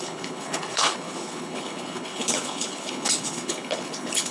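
Kitchen utensils handled on a table: one sharp clink about a second in, then a few lighter clinks and knocks, from a kitchen knife against a ceramic plate and a stainless-steel colander being handled.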